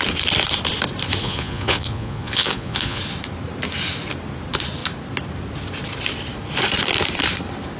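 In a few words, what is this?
candy wrapper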